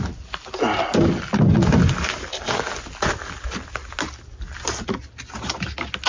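Clicks, knocks and rustling of a fuel can and chainsaw being handled while the saw is fuelled, with one loud thump near the end.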